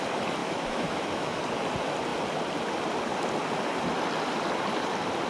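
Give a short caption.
Steady rush of a mountain river's flowing water, with no breaks or changes.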